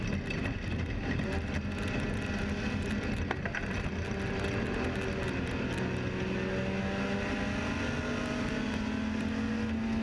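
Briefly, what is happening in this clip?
Enduro stock car's engine heard from inside the cockpit, running hard around the track, its pitch climbing and falling again and again with each straight and turn.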